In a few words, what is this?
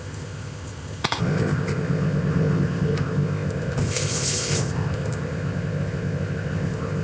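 appliance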